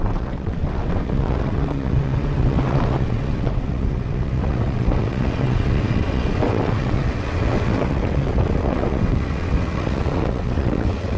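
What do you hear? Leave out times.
Wind buffeting a helmet-mounted camera's microphone over the running inline-four engine of a Honda CBR600F3 motorcycle at road speed, with gusty swells throughout and the engine note showing through low down in places.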